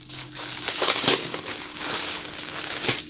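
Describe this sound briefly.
Plastic wrapping crinkling and crackling as hands struggle to pull it off a bundle of bagged diamond-painting drills, with many sharp crackles throughout.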